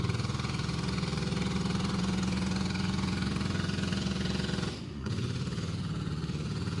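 Small inboard engine of a motorized outrigger fishing boat running steadily at low speed, with a brief dip in loudness about four and a half seconds in.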